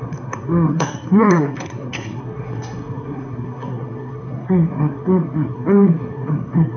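A woman making short hummed "mm" sounds while eating, with a single click of a metal fork on a plate about a second in.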